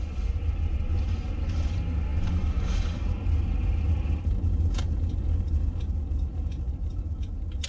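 Honda Element driving on a road at night, heard from inside the cabin: a steady low rumble of road and engine noise. A few light clicks come in the second half.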